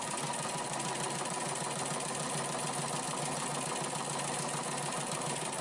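Bernina Aurora 440 QE domestic sewing machine running steadily at speed, the needle and hopping foot stitching rapidly through a quilt sandwich in free-motion ruler work.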